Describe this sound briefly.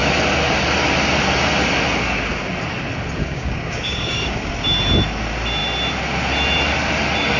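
The diesel engine of a Plus Power VTCM-1500 self-loading concrete mixer running and revving up and down while its hydraulic loading shovel is worked, with a whine that rises and falls in pitch.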